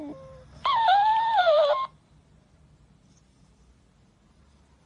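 Shiba Inu whining: a falling whine at the start, a loud wavering whine about half a second in, then two short high squeaks near the end.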